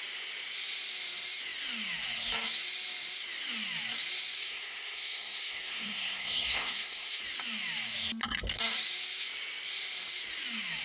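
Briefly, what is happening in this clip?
Miter saw cutting thin slices off a white engineering-plastic rod, over and over; after each cut the motor's pitch falls away as the blade spins down.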